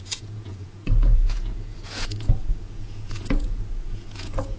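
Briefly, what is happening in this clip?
Fruit being sliced and laid out on a plate: scattered small clicks and taps of a knife and fruit pieces against the plate, with a plastic bag rustling.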